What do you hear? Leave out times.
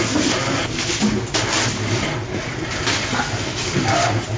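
A battery-powered spinning cat teaser toy running, with a steady motor hum and irregular clicks and taps as its wand swings and kittens bat at it.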